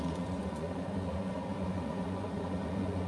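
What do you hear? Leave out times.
Steady, even appliance hum at the stove, with a few faint clicks as mushrooms are handled into the pot and stirred.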